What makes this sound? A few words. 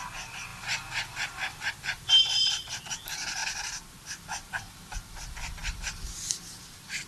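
paper rubbing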